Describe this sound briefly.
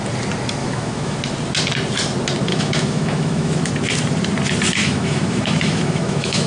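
A sheet of origami paper being folded by hand: scattered crisp crinkles and clicks as creases are pressed.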